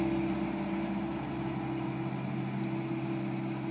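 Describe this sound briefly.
JCB 135 skid steer's diesel engine running steadily, growing fainter as the machine moves away.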